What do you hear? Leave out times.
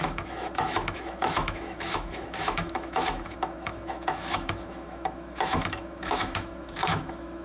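Kitchen knife chopping spring onion on a wooden cutting board.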